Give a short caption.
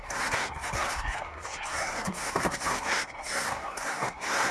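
A hand tool scraping and rubbing across a sand-and-cement floor bed in rapid back-and-forth strokes, with a few low thuds in between.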